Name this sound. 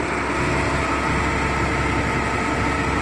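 bulldozer engine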